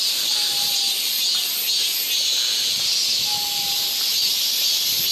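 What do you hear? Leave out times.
A chorus of cicadas shrilling in a continuous high-pitched drone.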